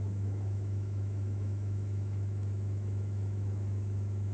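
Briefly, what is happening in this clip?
Steady, unchanging low mechanical hum with a few faint higher tones above it.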